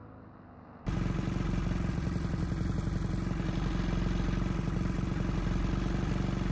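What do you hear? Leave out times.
Homemade paramotor's single-cylinder four-stroke engine, fitted with a chambered aluminium muffler, passing by in flight.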